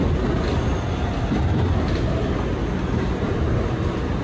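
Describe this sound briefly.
Kawasaki R211A subway train running along the track: a steady rumble of wheels on rail, with occasional clicks and knocks from the rail joints.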